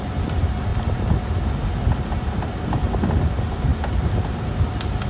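Wind buffeting the microphone, a steady low rumble with scattered light clicks.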